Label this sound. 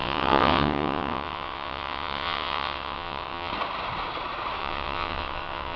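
skis on snow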